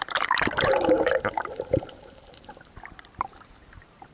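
Water splashing and sloshing, busiest in the first two seconds, then only a few scattered drips and small knocks.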